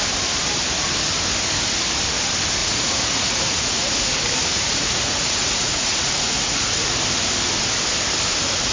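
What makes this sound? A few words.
background noise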